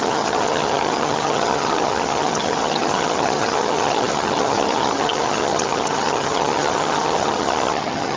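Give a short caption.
Steady high drone of insects.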